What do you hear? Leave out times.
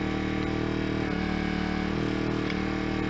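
Tractor engine running at a steady throttle, powering a tractor-mounted backhoe as it digs, with a few light knocks.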